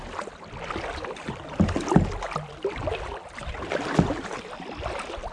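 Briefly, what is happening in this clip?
Kayak paddle strokes in calm water.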